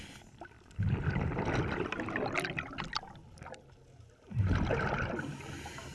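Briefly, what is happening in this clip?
A scuba diver breathing through a regulator underwater.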